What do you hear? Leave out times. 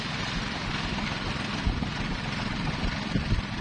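Small gasoline engine running steadily, driving a portable rice thresher as bundles of rice stalks are fed into its drum.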